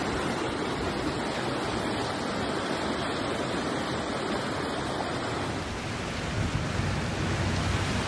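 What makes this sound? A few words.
floodwater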